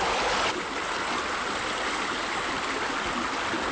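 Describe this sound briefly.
Steady rushing of waterfall and stream water, like the spill of rock waterfalls into a pool.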